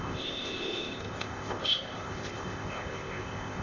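Road traffic noise: a steady rumble of passing vehicles, with a short high-pitched tone in the first second and a sharp click about two seconds in.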